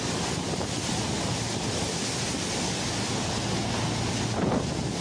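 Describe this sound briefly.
Class 73 electro-diesel locomotives pulling away and fading into the distance.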